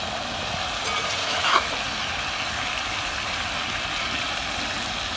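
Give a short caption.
Prawns frying in hot coconut oil in an uruli, a steady sizzle, with a few scrapes of a spoon against the pan as they are scooped out.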